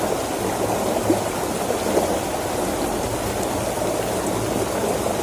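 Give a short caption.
Fast-flowing water in a narrow irrigation ditch, rushing and babbling steadily.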